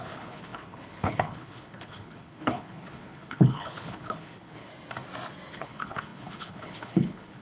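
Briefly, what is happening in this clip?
Wooden drum carder handled while a thick fleece batt is worked off its large toothed drum.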